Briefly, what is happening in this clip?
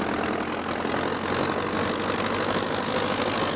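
Sonalika DI-55 tractor's diesel engine running steadily under heavy load, driving an 8-foot rotavator through deep ploughed soil with its rear wheels dug in.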